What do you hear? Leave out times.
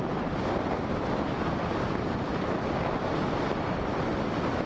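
Steady wind buffeting on the microphone mixed with road and tyre noise from a vehicle driving at speed.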